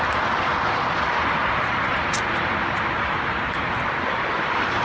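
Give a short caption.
A steady hum of distant traffic.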